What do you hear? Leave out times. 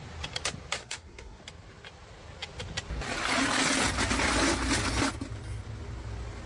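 Metal parts clinking and tapping.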